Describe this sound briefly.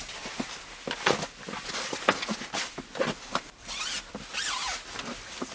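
A foil-faced foam sleeping mat being unrolled and laid out on a wooden bunk: irregular rustling and crinkling with scattered light knocks.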